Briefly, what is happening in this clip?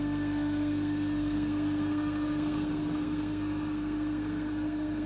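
Alexander Dennis Enviro200 single-deck bus heard from inside the passenger saloon while under way.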